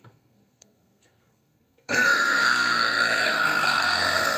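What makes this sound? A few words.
burp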